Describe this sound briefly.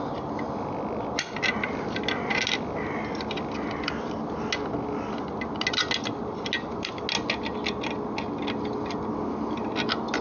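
Irregular small metallic clicks and taps of brass fittings being handled and screwed in on a 3/4-inch Maxitrak Allchin model steam traction engine, as its safety valve is refitted to the filled boiler.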